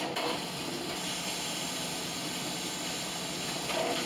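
Steady hissing of kitchen noise, with two short clatters just after the start and more clattering near the end.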